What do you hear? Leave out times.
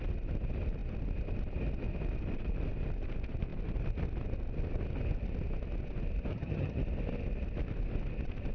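Motorcycle riding noise at steady cruising speed: wind rushing over the microphone mixed with the bike's engine and road noise, an even low rumble with a faint steady high whine above it.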